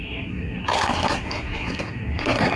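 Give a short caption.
Plastic blister packs of crankbait lures crinkling and clicking as they are handled.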